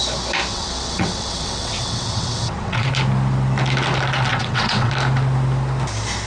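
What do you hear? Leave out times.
Ice cubes clinking against a tall glass as an iced latte is stirred with a straw: a few separate sharp knocks early on.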